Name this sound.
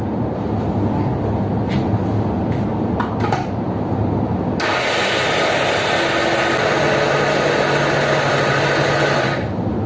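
blender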